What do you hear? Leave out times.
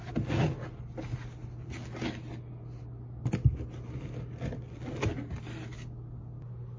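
Foam inserts being pulled out of and pushed into a plastic hard rifle case: scattered soft scrapes, rustles and light knocks against the plastic shell. A low steady hum runs underneath.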